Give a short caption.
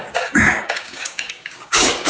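Noodles being slurped and chewed close to the microphone: a string of uneven slurps.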